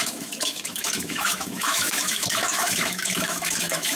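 Water in a toilet bowl splashing and sloshing in quick, irregular splashes as a dog digs at it with its head down in the bowl.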